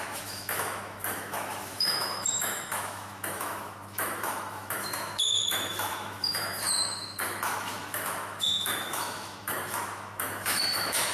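Table tennis rallies: sharp clicks of the ball off the bats and the table, many with a short ringing ping, coming several times a second over a steady low hum.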